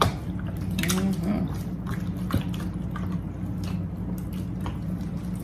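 Hands rubbing and squishing seasoning and vinegar into raw pork neck bones: soft wet squelches and small clicks over a steady low hum.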